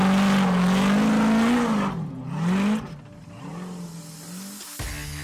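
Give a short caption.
LS3 V8 engine of an Ultra4 4400-class race car revving hard as the car launches and accelerates away.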